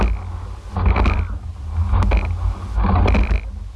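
A rowing eight under way, heard from the rigger: the oars clunk in the oarlocks in a steady rhythm, about one sharp clack a second. Underneath, water rushes past the hull and wind rumbles on the microphone.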